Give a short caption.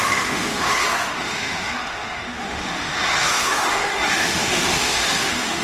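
A steam locomotive pulling a train away and passing close below, its exhaust and steam making a loud, continuous noise.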